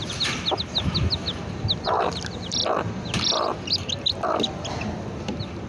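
Baby chicks peeping, a steady stream of short, falling cheeps, with a mother hen clucking four or five times in the middle.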